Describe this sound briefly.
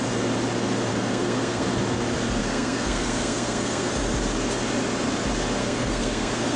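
Crane wire-rope winch machinery running.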